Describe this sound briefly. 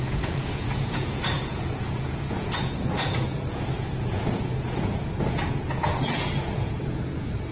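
Scattered metallic clicks and clinks as a CNC tool holder and wrench are handled in a bench tool-tightening fixture.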